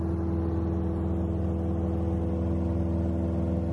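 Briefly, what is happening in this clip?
A light aircraft's engine and propeller droning steadily, heard from inside the cabin in flight.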